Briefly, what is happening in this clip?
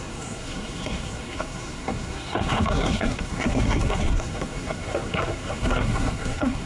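Birds at a window seed feeder.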